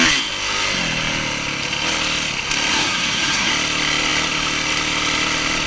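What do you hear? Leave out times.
Kawasaki dirt bike engine under way, revving up and easing off as the rider works the throttle and gears.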